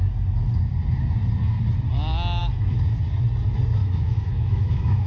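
Steady loud low rumble of a moving road vehicle's engine and road noise. About two seconds in, a brief pitched sound rises and then holds for half a second.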